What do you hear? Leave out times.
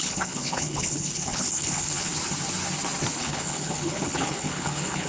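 Bhatura dough deep-frying in hot oil: a sizzling hiss that starts as the dough goes in.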